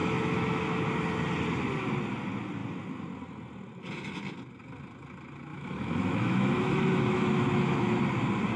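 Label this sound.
tractor engine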